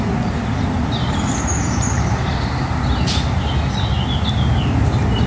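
Birds chirping over a steady low outdoor background, then a single sharp clank just before the end as a putted disc strikes the disc golf basket's metal chains.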